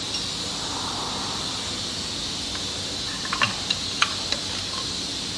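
A few light metallic clicks and clinks, about three and a half to four and a half seconds in, as a small metal part is handled against the aluminium cylinder head of a Yamaha 1800 cc marine engine, over a steady background hiss.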